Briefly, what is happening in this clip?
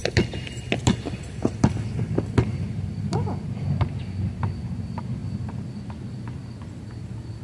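A basketball hits the hoop after a jump shot.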